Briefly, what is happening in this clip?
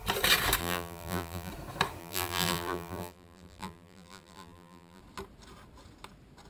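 Cardboard toilet-roll strips scratching and rubbing against each other and the cutting mat as they are handled.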